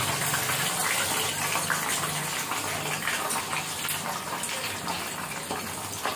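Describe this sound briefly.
Chicken pieces deep-frying in hot oil in a karahi, a steady sizzle, with a few light clicks of metal tongs and a slotted spatula against the pan.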